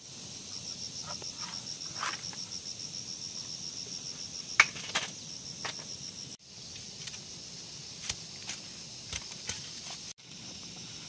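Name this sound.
insects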